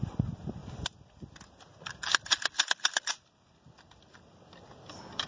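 A quick run of about ten light clicks and rattles from an M4 carbine being handled, about two seconds in, after a few softer handling knocks.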